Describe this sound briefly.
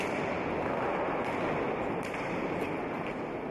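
Roller hockey play: quad roller-skate wheels rolling steadily over a wooden floor.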